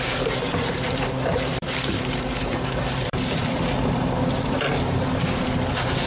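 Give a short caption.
Margarine sizzling and bubbling as it melts on a hot flat griddle, with scattered light clicks and taps of utensils over a steady low hum.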